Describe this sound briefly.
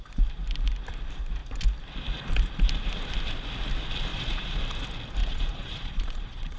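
Wind buffeting a helmet-mounted camera's microphone as a mountain bike descends a rocky trail at speed, with tyre noise and scattered knocks and rattles as the bike hits bumps.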